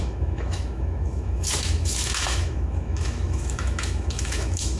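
Plastic sausage packaging crinkling and crackling in a series of short rustles as it is handled and slit open with a chef's knife.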